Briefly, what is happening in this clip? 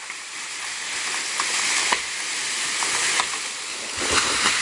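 A tree falling after being cut with a chainsaw.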